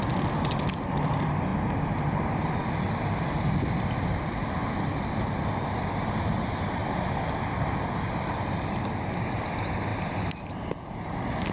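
Steady rumble of distant engines, with a short dip and a click about ten seconds in.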